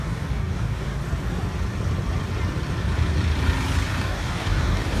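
Steady low rumble of road traffic and vehicle noise on a busy city street.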